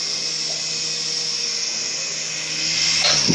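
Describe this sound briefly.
Protocol Tigerjet mini RC helicopter's electric motors and rotors running with a steady high whir.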